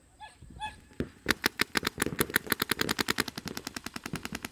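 Paintball markers firing rapid strings of shots, many a second, starting about a second in.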